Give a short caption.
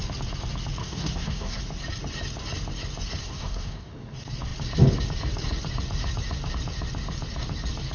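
Yanagiba knife blade being stroked back and forth on an Amakusa natural sharpening stone.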